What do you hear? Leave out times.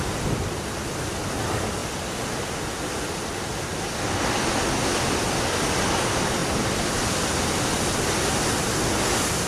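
Sea surf rushing and washing against shoreline rocks.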